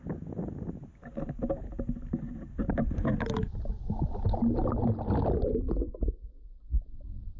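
Pond water splashing and sloshing against a handheld action camera held at the surface, loudest in the middle. Near the end the camera is underwater and the sound turns to a muffled low rumble.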